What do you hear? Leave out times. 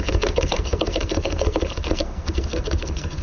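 Stabilized keys of a Topre-style keyboard with Deskey sliders, rubber domes and lubed Leopold 980C stabilizer wires, each pressed rapidly over and over.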